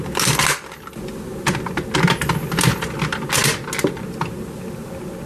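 Sharp plastic clicks and taps from Kamen Rider K-Touch and Decadriver toys being handled and pressed, in loose clusters with short gaps between them.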